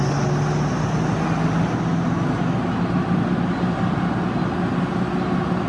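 A small engine running steadily, with an even low hum and no change in speed.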